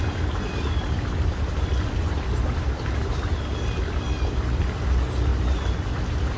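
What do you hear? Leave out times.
Backyard ambience.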